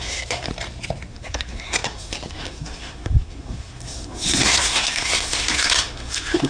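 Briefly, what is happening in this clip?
Knife packaging being handled and opened.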